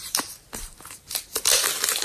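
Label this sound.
slime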